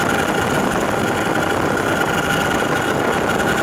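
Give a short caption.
Cabin noise inside a CH-47J Chinook helicopter in flight: a steady, loud din from its twin turboshaft engines and tandem rotors, with a steady high whine from the drive gearboxes running through it.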